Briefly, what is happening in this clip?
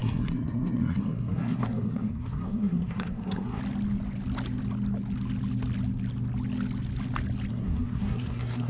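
Choppy lake water slapping and splashing against a kayak's hull and bow in many short, irregular slaps, over a steady low hum.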